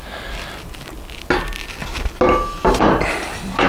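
A wooden board knocking as it is handled and set in place on a bench frame: several sharp knocks in the second half, some with a brief ring.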